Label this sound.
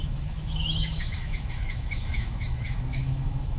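bird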